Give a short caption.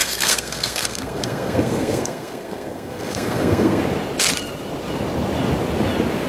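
Sheets of handwritten letter paper rustling as the pages are flipped over.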